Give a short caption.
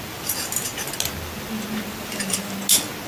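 Metal handcuffs clicking and rattling faintly as a piece of wire is worked in the lock to pick it open.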